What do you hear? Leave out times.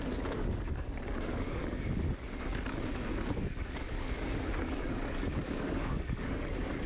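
Wind rushing over the camera microphone on a fast mountain bike descent, with tyre noise and the bike clattering over rough ground in many short knocks.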